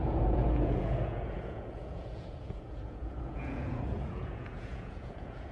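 Vehicle rumble heard from inside a car cabin: a steady low drone that swells louder in the first second, then eases off over the next couple of seconds.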